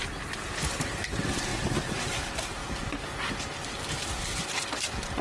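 Car idling with a door open, a steady low rumble. Several light knocks and rustles come from a person climbing out and handling a plastic-wrapped package.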